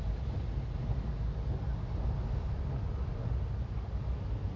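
Steady low rumble and hiss of traffic on rain-wet roads, together with the car's own engine idling, heard from inside the car with a window open.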